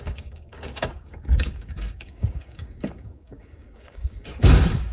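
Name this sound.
door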